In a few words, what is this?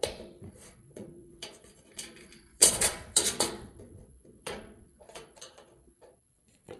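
objects handled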